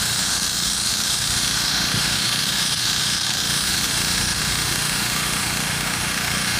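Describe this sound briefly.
Wind buffeting the microphone outdoors: an uneven low rumble.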